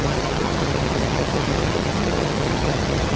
Trees making sounds at night, Taavi Tulev